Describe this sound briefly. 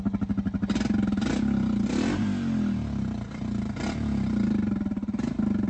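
The 2020 Rubicon ATV's engine running with a fast, even firing pulse.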